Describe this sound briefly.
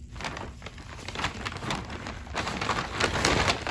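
Brown kraft paper bag handled and folded by hand, crinkling and rustling almost without a break, with a few short pauses.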